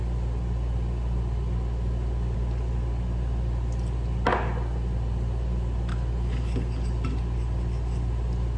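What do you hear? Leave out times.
Small metallic clicks and taps of a Zippo lighter being handled and refilled with lighter fluid.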